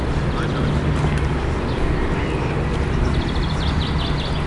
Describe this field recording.
Marzilibad, Eintritt gratis, jedoch Kästchengebühr, Bärndütsch der langsamste Dialakt der Schweiz